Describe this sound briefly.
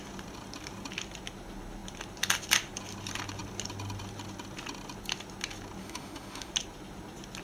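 Plastic pieces of a pyramid-shaped twisty puzzle clicking and scraping as its layers are turned by hand.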